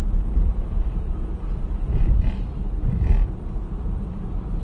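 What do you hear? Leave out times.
Road noise heard from inside a moving car: a steady low rumble of tyres and engine.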